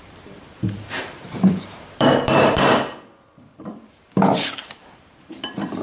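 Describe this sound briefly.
Sharp metallic knocks and clinks as steel plate and parts are handled.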